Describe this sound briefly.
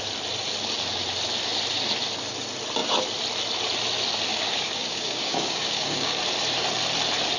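Vegetables (green chillies, tomatoes, shallots and garlic) sizzling steadily in hot oil in a wok, with a few short knocks of a metal ladle against the pan.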